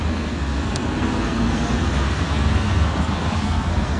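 City road traffic: a steady rumble of cars passing, with a faint engine hum and one small click about a second in.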